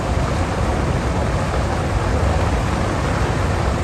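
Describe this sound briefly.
Steady hiss of falling water.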